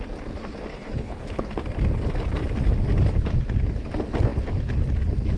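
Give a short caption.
Wind buffeting the action camera's microphone over the rumble and rattle of an electric mountain bike riding a rough dirt singletrack, with tyres on loose stones and the bike jolting over bumps.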